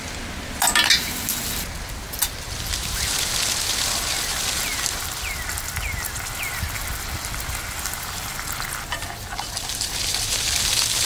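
Mustard cream sauce simmering in a frying pan over charcoal, a steady quiet sizzle. About half a second in, a sharp clink as star anise is dropped into the pan. A few faint falling chirps come midway, and there are light clicks of chopsticks stirring near the end.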